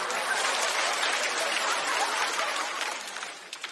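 Studio audience applauding and laughing in response to a comedian's punchline, the applause dying away in the last second.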